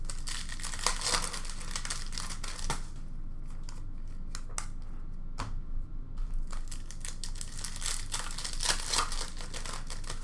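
Hockey card pack wrappers being torn open and crinkled by hand, with cards handled and shuffled: an irregular run of crackly rustling, busiest about half a second in and again near the end.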